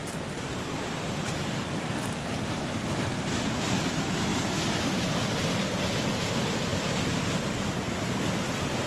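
Mountain creek water rushing steadily over rocks, growing louder over the first few seconds and then holding steady.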